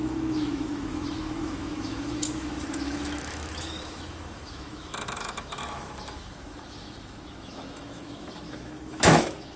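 The rear engine lid of a 1977 Porsche 911 Targa is shut with a single loud thump near the end, over a steady vehicle rumble.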